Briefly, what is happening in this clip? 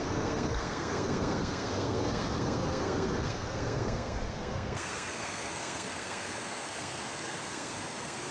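Small waterfall spilling over a rock ledge into a pool: a steady rush of falling water.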